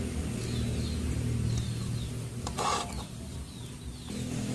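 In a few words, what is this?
ladle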